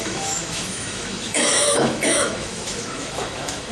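A person coughs twice, about one and a half seconds in, the first cough longer than the second.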